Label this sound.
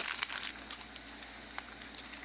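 plastic bag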